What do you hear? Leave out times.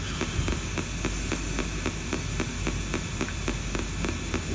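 ITC Research spirit box sweeping the AM band in reverse through a small speaker: steady radio static over a low hum, with a few faint, brief snatches of sound now and then.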